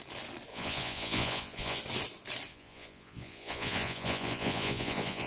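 Scissors snipping through plastic packaging foil, with the foil crinkling and rustling as it is cut and handled. The rustling drops away for about a second midway, then starts again.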